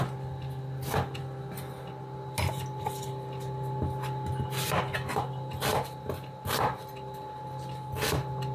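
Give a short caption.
Cleaver chopping vegetables on a plastic cutting board: single sharp knocks at irregular intervals over a faint steady hum.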